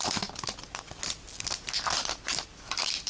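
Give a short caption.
Plastic wrapping being torn and crinkled off a Mini Brands capsule ball.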